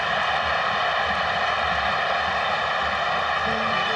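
Football stadium crowd cheering steadily, celebrating a goal by the home side.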